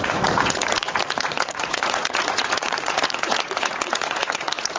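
Audience applauding, many hands clapping at once, starting right after the speaker's line and going on without letting up.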